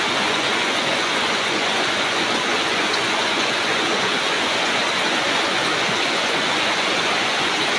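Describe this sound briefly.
Steady rain falling on banana plants and their broad leaves: an even, unbroken hiss.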